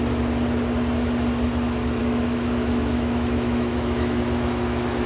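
Steady low hum with a few held tones over a faint hiss.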